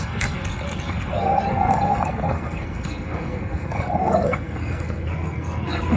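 Dogs growling as they tug at and shake a pine branch: a longer growl about a second in and a shorter one around four seconds, over a steady rustle of the needles and twigs, with a few twig snaps near the start.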